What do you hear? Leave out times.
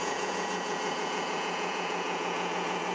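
Simulated diesel truck engine from the sound unit of a radio-controlled MAN truck, running steadily as the truck drives.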